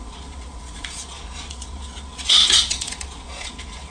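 Self-adjusting hand wire stripper squeezed on speaker wire, giving one short sharp snap as it grips and pulls off the insulation about two and a half seconds in, with faint handling ticks around it.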